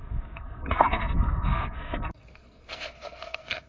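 Handling noise of a small action camera: scraping and rustling against its microphone over a low rumble. About halfway through, the sound cuts abruptly to a quieter recording with a few short rustles.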